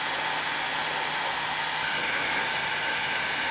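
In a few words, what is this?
heat gun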